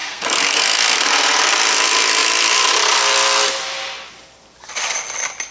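Cordless drill-driver driving a screw into 6x2 softwood timber, running steadily for about three seconds, then winding down. A shorter burst follows about five seconds in.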